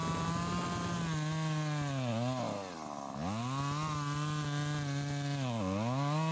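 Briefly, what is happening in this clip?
Two-stroke Stihl chainsaw cutting into a teak trunk at its base, the engine revving up and sagging again and again under load.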